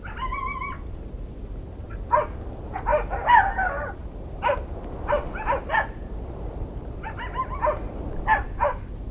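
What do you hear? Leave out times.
Short animal calls, dog-like barks or yips, repeated in clusters over a steady low rushing noise.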